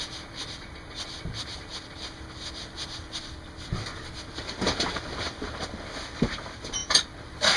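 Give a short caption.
Scattered light clicks and rustles of wire strippers and small wires being handled.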